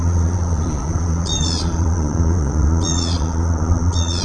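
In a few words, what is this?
insects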